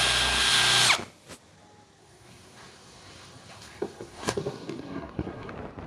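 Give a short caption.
Yasuka YID318 cordless brushless impact drill in plain drilling mode at speed 2, boring through 4 mm steel plate with a 7 mm metal bit.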